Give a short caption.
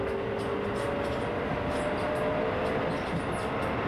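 Keisei 3700-series electric train pulling away from a station, heard from inside the car: the inverter-driven traction motors whine in several tones that rise slowly in pitch as it gathers speed.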